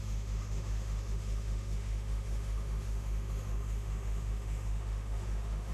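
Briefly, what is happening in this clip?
A ferry boat's engine running steadily under way: a deep, even hum with a rapid regular throb that does not change.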